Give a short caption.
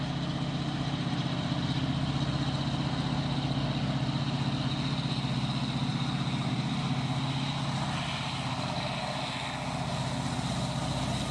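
Diesel freight locomotive approaching and running past with its engine note growing louder.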